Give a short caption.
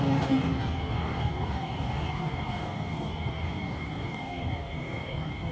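SMRT C151C metro train heard from inside the carriage as it slows into a station: the traction motor whine falls steadily in pitch over a rolling rumble, and the sound grows gradually quieter.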